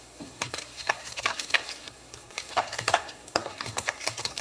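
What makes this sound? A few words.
stirring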